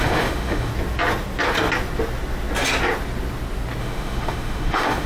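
A few short knocks and scrapes of LG dryer parts being handled and fitted by hand during reassembly, with a low steady hum underneath.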